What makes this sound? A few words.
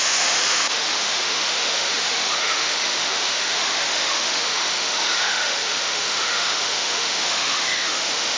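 water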